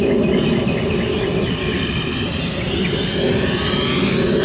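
Electric motor and propeller of a distant Durafly Curtiss P-40 foam RC warbird in flight: a faint whine over wind noise, rising in pitch toward the end as the plane comes closer. The motor sounds a little rough, which the pilot puts down to a ball bearing.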